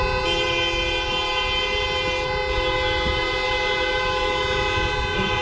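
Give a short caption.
Several vehicle horns held down together in a long, steady blare, with a low rumble of engines and road noise beneath.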